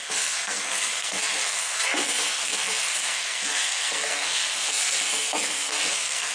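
Fresh catfish steaks sizzling in hot oil in a stainless steel wok while a spatula stirs them, with a few louder scrapes of the spatula against the pan.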